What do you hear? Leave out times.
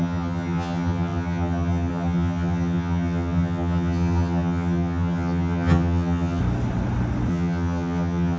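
Steady low background hum made of several level low tones.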